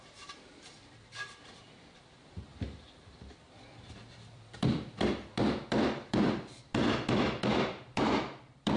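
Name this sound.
wood knocking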